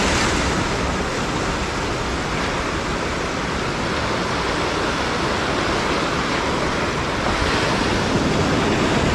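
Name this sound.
ocean waves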